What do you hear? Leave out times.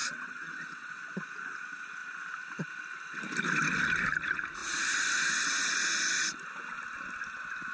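A scuba diver's regulator underwater, heard through the camera housing.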